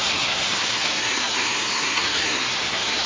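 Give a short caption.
Heavy rain mixed with hail coming down, a steady dense hiss that does not let up.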